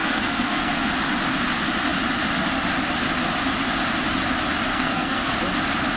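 Rain falling on a corrugated metal roof: a steady, dense hiss.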